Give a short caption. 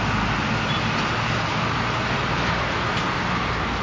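Steady background noise of distant road traffic.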